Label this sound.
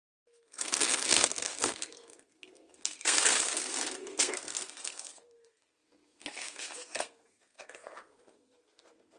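plastic bag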